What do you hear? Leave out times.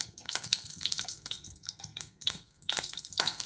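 Ghee sizzling and crackling in a hot metal kadai, a quick run of small pops and clicks.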